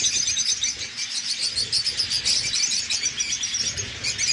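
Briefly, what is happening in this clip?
Many caged birds chirping and twittering together in a dense, continuous chorus, over a faint steady hum.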